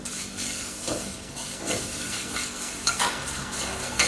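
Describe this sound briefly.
A metal spatula scrapes and knocks against a dry metal wok in irregular strokes, turning dried chilies and salt as they dry-roast. A steady low hum runs underneath.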